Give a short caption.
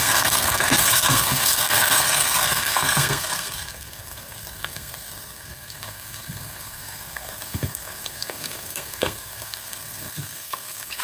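A few glass clinks from mugs being handled.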